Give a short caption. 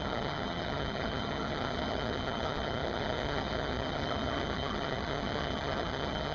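Large diesel marine engine running in a barge's engine room.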